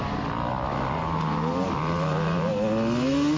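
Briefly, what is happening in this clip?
Off-road dirt bike engine revving hard under throttle, its pitch climbing again and again and dropping back as it pulls through the gears.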